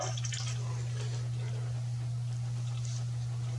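A few faint clicks and rubs of hands handling a plastic push-fit tee and PEX tubing, over a steady low hum.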